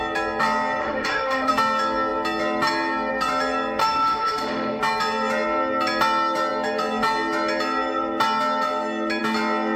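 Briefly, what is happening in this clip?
Four swinging church bells in an open steel frame.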